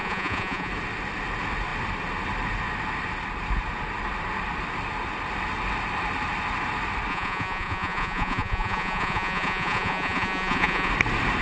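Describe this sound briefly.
Steady rushing noise of longboard wheels rolling fast down asphalt.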